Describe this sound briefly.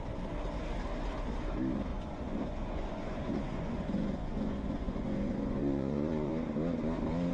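Off-road dirt bike engine heard from the bike itself, revving up and down over and over as the rider accelerates, shifts and backs off along a rough trail.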